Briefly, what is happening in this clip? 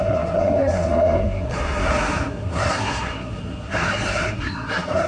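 Electric passenger train running at speed, heard from inside the carriage: a steady rumble of wheels on the track.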